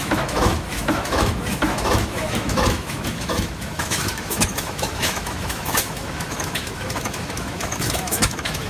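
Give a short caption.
Large stationary steam engine running under load on a prony brake.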